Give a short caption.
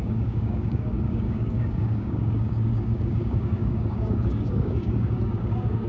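A steady, unchanging engine hum.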